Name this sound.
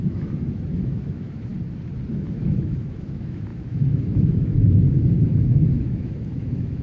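thunder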